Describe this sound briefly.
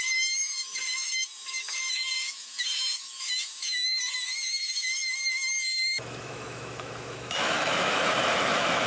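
A compact wood router whining steadily as it trims a board edge.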